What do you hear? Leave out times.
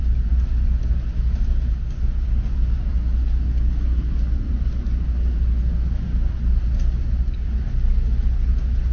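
Steady low rumble of the ferry's engines felt and heard through the ship.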